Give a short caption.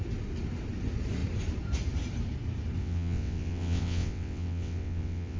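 Long intermodal freight train of loaded container and pocket wagons rolling past, a steady low rumble with the wheels clicking irregularly over the rails.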